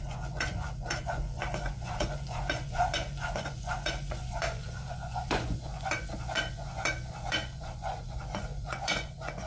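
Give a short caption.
Wooden spoon stirring chopped onions frying in butter in a saucepan, knocking and scraping against the pan with frequent sharp, irregular clicks, over a faint sizzle.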